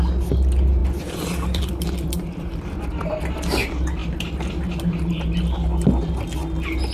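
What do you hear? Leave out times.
People eating by hand: chewing and lip-smacking, with many small scattered clicks, over a steady low hum.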